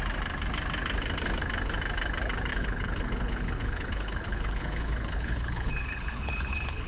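Street traffic: car and minibus engines idling and running under a steady low rumble, with a short thin high tone about five and a half seconds in.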